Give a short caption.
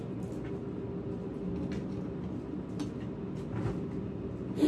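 A steady low hum of a room appliance, with a few light clinks of a metal spoon against a ceramic plate during a meal.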